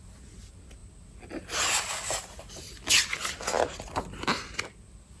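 A picture book's paper page being turned by hand, rustling softly in two spells, the second the louder.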